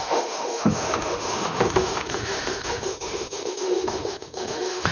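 A handheld whiteboard eraser rubbing across a whiteboard in repeated quick strokes, wiping marker writing off the board.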